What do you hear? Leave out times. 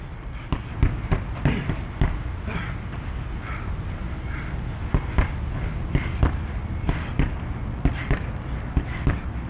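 Gloved punches and kicks landing on a hanging heavy punching bag: sharp thuds in quick, irregular combinations with short pauses between them.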